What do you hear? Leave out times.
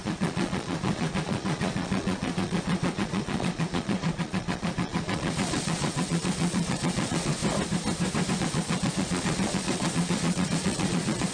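Steam tank locomotive hauling a train, its exhaust beating in a quick, even rhythm over the rattle of the train.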